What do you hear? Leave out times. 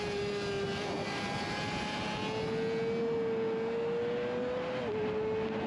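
Motorcycle engine running at high revs on the move.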